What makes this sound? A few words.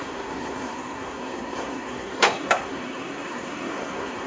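ladle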